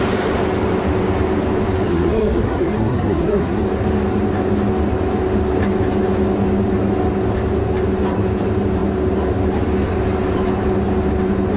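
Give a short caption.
Cab of a DB class 140 (E40) electric locomotive under way: a steady low rumble from the running gear with a constant hum from the locomotive, and a few light clicks.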